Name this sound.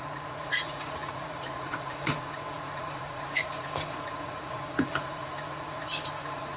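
wire cutters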